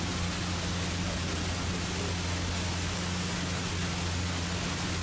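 An engine running steadily with a low hum under a loud, constant rushing noise.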